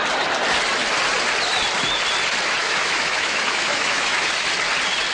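Studio audience applauding steadily after a joke, easing off slightly near the end.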